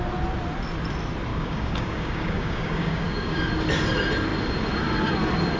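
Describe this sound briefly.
Yui Rail rubber-tyred straddle monorail train pulling into the station and slowing along the platform.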